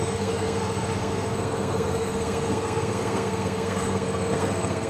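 600 mm air bubble film making machine running steadily, a continuous mechanical hum with a steady high whine over it.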